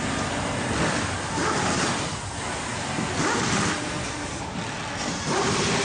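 Dremel rotary tool with a small sanding drum grinding the steel head of an antique cobbler's hammer, a rasping noise that swells and fades in uneven surges every second or two as the drum bears on the metal.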